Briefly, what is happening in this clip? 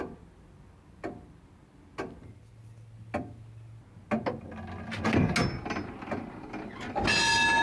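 Church tower clock striking.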